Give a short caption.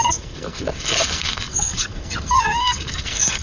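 Young stray puppy crying.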